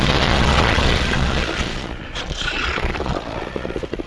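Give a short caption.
Skis scraping and carving through snow at speed, swelling with each turn, under heavy wind rumble on the camera's microphone.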